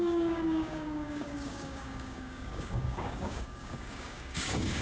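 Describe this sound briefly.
Odakyu 1000-series electric train heard from inside the car: the whine of its traction inverter and motors falls steadily in pitch and fades out as the train brakes to a stop.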